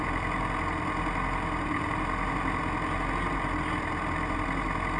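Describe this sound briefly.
Sport motorcycle engine idling steadily.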